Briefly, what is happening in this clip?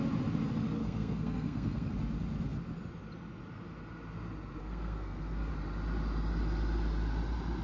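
Heavy diesel trucks running as they pass close by, their engine rumble swelling and easing.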